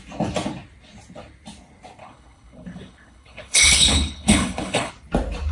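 Stifled laughter: three short, breathy bursts, the first about four seconds in, with air buffeting the microphone.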